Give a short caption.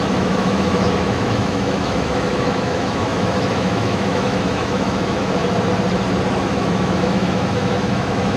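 A steady mechanical hum under the murmur of a large crowd walking and talking.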